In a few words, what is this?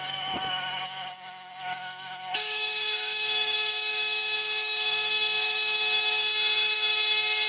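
plasma cutter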